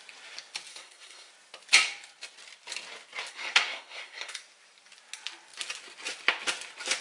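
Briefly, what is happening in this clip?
Pizza cutter wheel rolling and scraping over a metal pizza pan in repeated strokes, crunching through crisp crust, with sharp metal-on-metal clicks and knocks.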